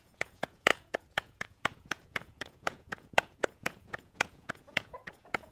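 Tandoori roti dough slapped back and forth between bare palms to flatten it, a steady patting of about four slaps a second.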